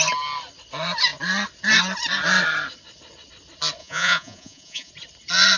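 Domestic geese honking, many short overlapping calls through the first three seconds, a brief lull, then a few more calls.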